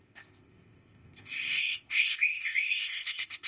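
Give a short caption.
Chestnut-capped babbler (kaso-kaso) singing.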